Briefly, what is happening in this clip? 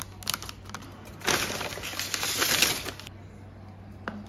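Thin white paper bags rustling and crinkling as they are opened and handled, in irregular bursts over a faint low hum.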